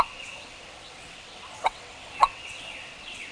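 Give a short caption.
Eastern wild turkey gobbler gobbling from its roost tree: three short, loud gobbles, the last two close together.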